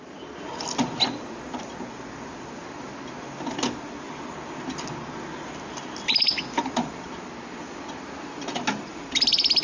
Canary Moving In Cage
Recorded a canary using a lapel mic on the cage
cage, canary, field-recording